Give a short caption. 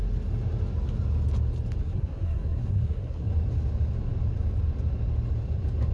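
Steady low rumble of a moving road vehicle, engine and road noise.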